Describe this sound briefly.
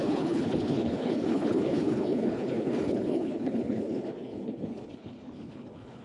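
Steam-hauled passenger train passing close by.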